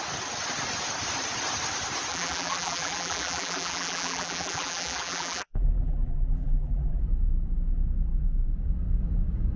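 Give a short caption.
Steady rushing of water.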